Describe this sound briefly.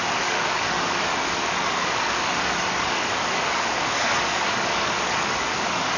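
Steady noise on an underground metro platform as an MTR M-Train runs through the station without stopping.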